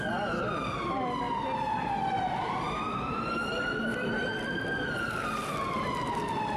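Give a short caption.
An emergency vehicle siren wails.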